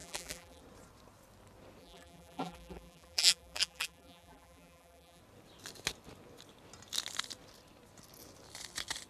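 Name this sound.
garlic press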